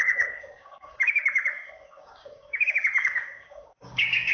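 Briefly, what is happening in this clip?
Yellow-vented bulbul (trucukan) calling, as a lure recording that the uploader labels a female calling to a male.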